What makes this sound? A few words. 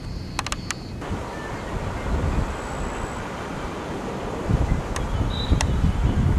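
bird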